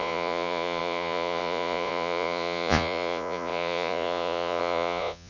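Steady radio hiss with a faint steady tone from the CB radio test setup while the radio is keyed to transmit. A single click comes about halfway, and the hiss cuts off suddenly near the end.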